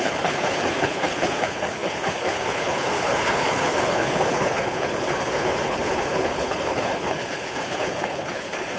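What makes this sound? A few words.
freight train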